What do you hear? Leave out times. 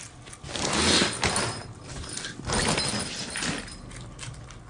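Cats eating fast from a shallow dish: a steady run of small wet chewing and licking clicks.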